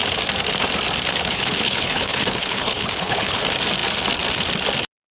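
Hail pelting a car's windshield and body, heard from inside the car as it drives: a loud, dense, steady clatter of many small impacts that cuts off suddenly near the end.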